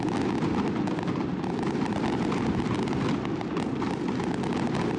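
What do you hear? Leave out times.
Aerial fireworks display: a dense, continuous barrage of shells bursting and crackling.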